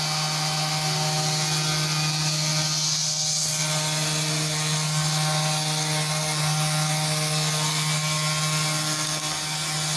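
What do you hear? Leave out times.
CNC2418 desktop router's spindle running steadily while a 0.8 mm corn-cob end mill cuts a circular hole into a copper-clad PCB blank on its first, shallow pass. Under the steady spindle hum there are fainter tones that step up and down in pitch as the machine moves along the circle.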